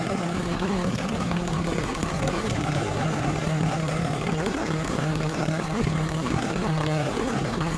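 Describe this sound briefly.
Quadcopter motors and propellers in flight, a steady drone with a low hum under a constant hiss and no change in loudness.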